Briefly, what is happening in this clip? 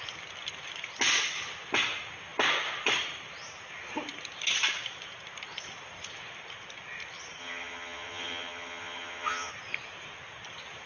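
Machete blows chopping at coconut bunch stalks up in a palm crown.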